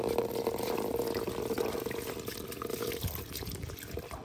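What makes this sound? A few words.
hose water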